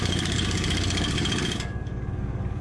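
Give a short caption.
An engine runs steadily throughout.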